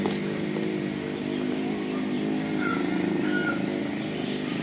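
A steady low mechanical drone with evenly spaced overtones, as from a distant engine running, with two short high chirps a little past the middle.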